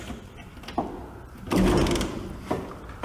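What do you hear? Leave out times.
Intermittent metal clunks and knocks, with chain rattle, from a heavy truck leaf spring pack being worked into place hanging from a hand chain come-along.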